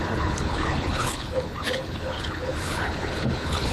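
Indistinct voices over a steady background rumble like traffic, with a few brief clicks.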